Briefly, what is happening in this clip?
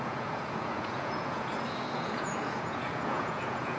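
Steady background noise of a large indoor riding arena.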